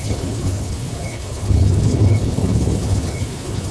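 Steady rain with a low rolling thunder rumble that swells about two seconds in. A faint short beep repeats about once a second.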